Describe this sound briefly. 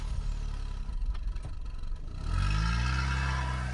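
Car engine sounds.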